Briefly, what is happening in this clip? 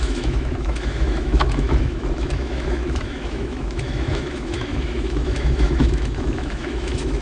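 Mountain bike ride on a dirt trail: wind buffeting the microphone and tyres rolling over the ground make a steady low rumble, with scattered clicks and rattles from the bike over rough spots.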